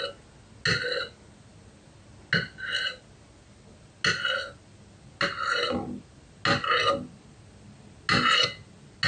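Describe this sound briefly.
Metal spoon scraping across a porcelain plate in a dozen short strokes, often in pairs, as sauce is spread. Each stroke is brief and slightly squeaky. A few soft knocks and rubs come before the strokes.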